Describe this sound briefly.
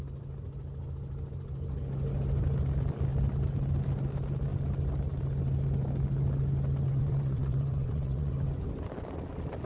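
Helicopter engine and rotor noise heard from inside the cabin: a loud, steady drone with a strong low hum and a rushing hiss on top.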